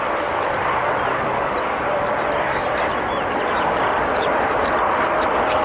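Steady rushing hum of distant jet airliner engines, swelling slightly from about three and a half seconds in, with many faint, high, short chirps over it.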